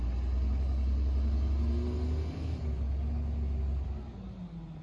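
Diesel engine of a Mack MR rear-loader garbage truck revving as the truck pulls ahead, its pitch rising and then falling away as the revs drop about three and a half seconds in.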